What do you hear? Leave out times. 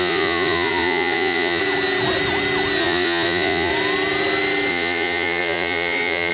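DJI Avata FPV drone's motors and propellers whining steadily, picked up close by a camera mounted on the drone itself, a drone of several steady tones at once.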